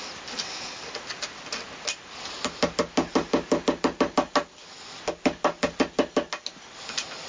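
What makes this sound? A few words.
hammer tapping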